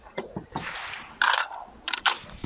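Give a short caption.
An AR-15 being handled and readied to fire: a series of metallic clicks and clacks.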